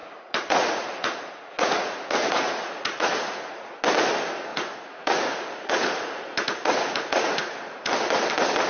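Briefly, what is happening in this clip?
A FIRE CLUB "KENDO" 200-shot firework cake firing.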